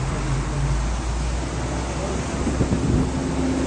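Steady low rumble of road traffic and idling vehicles, with wind buffeting the microphone and faint voices.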